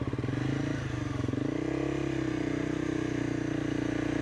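Sport motorcycle engine heard from on the bike, pulling away: its pitch climbs about a second in, then holds steady as the bike rides on.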